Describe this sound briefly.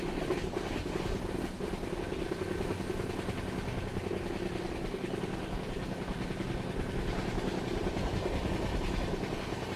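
A passenger train running along the track, with a steady, loud wheel-and-rail noise.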